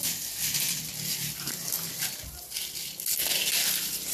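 Dried bean plants rustling and crackling as they are pulled up and handled by the armful, the dry stems and pods crinkling in irregular bursts, louder near the end.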